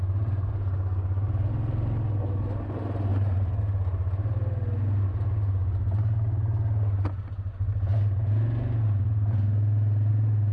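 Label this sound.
ATV engine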